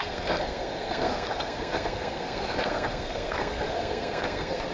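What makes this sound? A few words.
footsteps in snow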